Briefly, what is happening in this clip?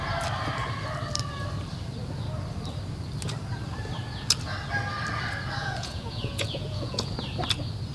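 Chickens clucking in the background.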